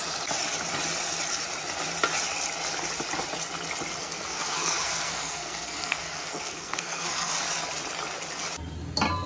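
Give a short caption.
A wooden spatula stirring chicken masala as it cooks in a pot on the stove, with a few sharp knocks of the spatula against the pot.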